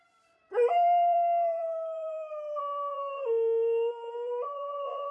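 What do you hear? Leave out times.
A dog howling in several long, loud howls that fall in pitch at their ends, answering an outdoor tornado warning siren.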